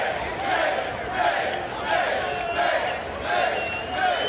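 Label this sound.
crowd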